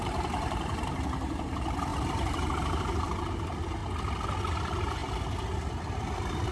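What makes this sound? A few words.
diesel locomotive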